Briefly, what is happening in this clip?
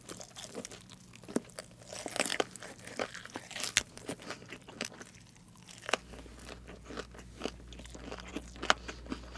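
A person biting and chewing crunchy fried chicken close to the microphones.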